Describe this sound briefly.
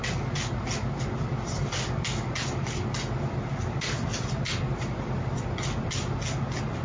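An oracle card deck being shuffled overhand by hand: a long run of soft, quick card clicks and riffles.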